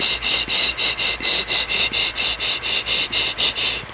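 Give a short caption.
Tongue ring clicked against the teeth behind a surgical mask as ASMR mouth sounds.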